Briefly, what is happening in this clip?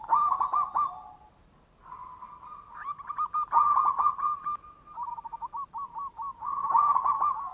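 Zebra dove (perkutut) cooing.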